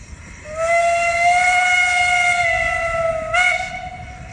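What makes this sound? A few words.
steam whistle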